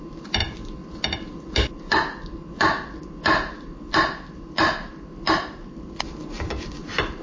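Kitchen knife cutting through a potato pancake on a ceramic plate, the blade clicking against the plate about a dozen times at a steady pace, the last two fainter, then stopping.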